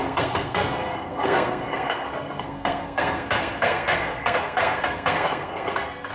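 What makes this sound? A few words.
welding arc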